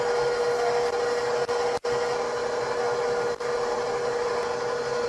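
Stand mixer motor running steadily, its paddle creaming butter in the steel bowl, with an even hum. The sound cuts out briefly twice.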